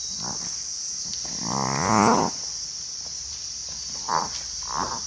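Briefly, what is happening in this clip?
A small dog reverse sneezing.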